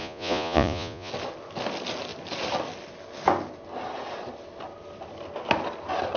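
Packaging and accessories being handled: rustling and rubbing with a few sharp light knocks, the loudest about three and a half seconds in and near the end.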